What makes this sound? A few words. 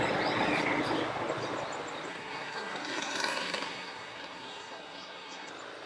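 ambience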